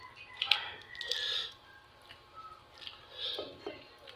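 Close-up mouth sounds of a man eating grilled chicken and rice by hand: chewing and lip smacks with a few sharp clicks and short breathy hisses.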